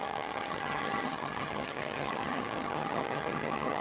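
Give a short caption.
Two trains passing on adjacent tracks, heard from an open coach window.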